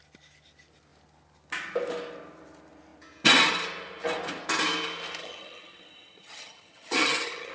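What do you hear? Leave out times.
Split firewood logs knocking against a stainless steel fire pit as they are set inside. There are several knocks.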